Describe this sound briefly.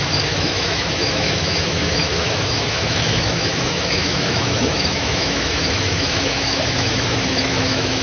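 Insects chirping steadily, a high, evenly pulsed call repeating through the whole stretch.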